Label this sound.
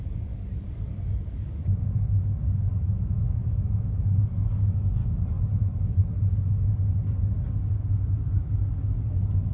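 ferry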